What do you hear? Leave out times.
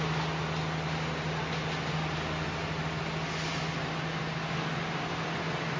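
Diesel engines of an asphalt paver and a tipper truck running steadily at a constant pitch while the truck tips asphalt mix into the paver's hopper.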